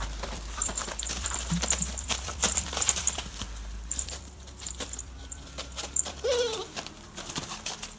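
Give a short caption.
Puppies scuffling and pawing in straw and on a plastic feed sack, making many small rustles and clicks.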